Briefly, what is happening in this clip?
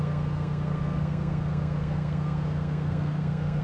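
Generac air-cooled home standby generator running with a steady low hum, heard from inside the house, just after start-up and before the transfer switch has put the home's load on it.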